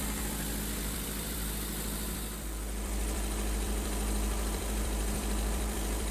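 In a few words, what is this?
diesel generator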